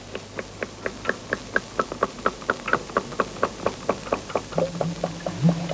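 Evenly spaced ticking, about four short pitched ticks a second. About four and a half seconds in, a low steady hum joins it, and near the end short low rising swoops come in.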